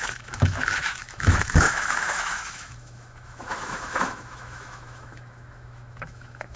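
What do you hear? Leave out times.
Trading card pack wrapper crinkling and rustling as it is handled and opened by hand.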